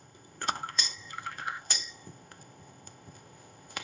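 A paintbrush being rinsed in a glass jar of water: a quick run of ringing clinks as the brush knocks against the glass, with water swishing, between about half a second and two seconds in.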